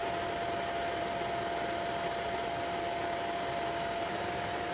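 Steady background hiss with one constant mid-pitched tone held unchanged throughout, like an appliance or fan running. No other distinct sounds.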